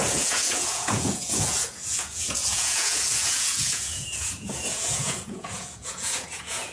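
Stiff sailcloth rustling and rubbing as it is handled, in uneven swishes and scrapes.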